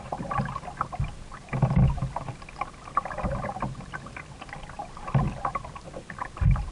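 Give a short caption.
Kayak paddle strokes.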